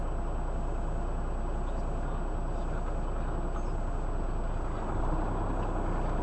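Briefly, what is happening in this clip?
Commercial truck engine idling steadily, heard from inside the cab while stopped at a light.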